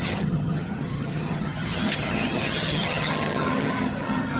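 Radio-controlled monster trucks racing across gravel, their motors whining and changing pitch as they speed up and slow down, over a steady crunch of tires on stones.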